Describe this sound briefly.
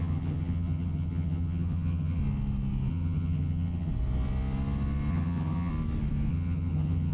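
Ducati Multistrada Pikes Peak motorcycle under way, its engine and exhaust note rising and falling in pitch several times as the rider opens and closes the throttle and shifts. A steady rush of wind and road noise runs underneath.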